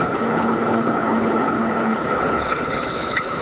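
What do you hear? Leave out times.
In-car sound of a BMW E90 325i race car's straight-six engine under power, over steady wind and road noise.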